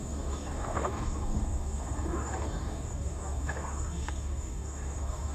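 Creek-side ambience: a steady high insect drone over a low rumble, with faint water sloshing, small rustles and one sharp click a little past the middle.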